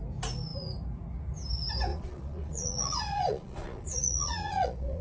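An animal's high whining cries, one about every second, each falling in pitch.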